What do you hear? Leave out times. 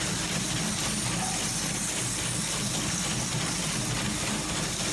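A LEGO train running around a spiral plastic track: steady motor and gear whirr with rapid, even clicking of the wheels and mechanism.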